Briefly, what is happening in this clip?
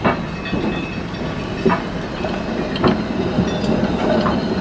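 Blackpool trams moving slowly over depot track and points.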